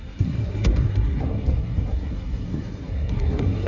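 A car rolling downhill with steady low road and engine rumble, and a sharp knock about a second in.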